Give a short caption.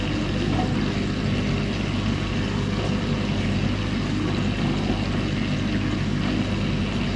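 Aquarium filter running: a steady hum with water trickling into the tank.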